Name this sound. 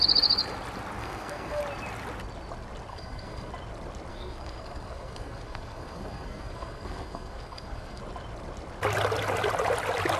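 creek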